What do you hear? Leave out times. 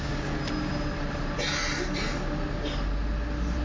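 MAN 14.240 single-deck bus's diesel engine heard on board.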